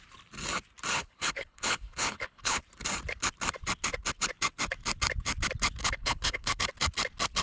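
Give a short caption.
A round file scraping across the cutters of a Stihl chainsaw chain in repeated sharpening strokes.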